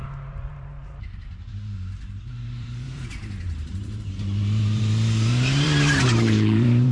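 A 2007 Subaru WRX STI rally car's engine running at steady revs. Then a 2003 Mitsubishi Lancer Evolution rally car approaches, its engine revving up and down and getting much louder as it arrives. It is loudest as it passes about five to six seconds in, with a rush of sprayed snow and tyre noise.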